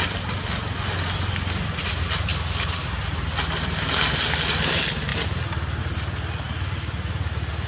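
Macaques scuffling and wrestling in dry leaf litter, with a burst of high, hissy noise about three and a half to four and a half seconds in. A steady low rumble runs underneath.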